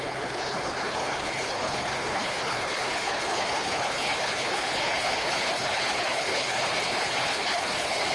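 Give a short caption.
Curtiss P-40 Warhawk's liquid-cooled V12 engine and propeller running steadily in flight, with heavy wind rush over a camera mounted on the airframe.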